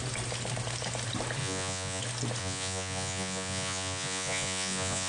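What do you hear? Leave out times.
Floured chicken tenders deep-frying in hot oil in a stainless skillet: a steady sizzle dense with fine crackles, growing gradually louder as the frying picks up.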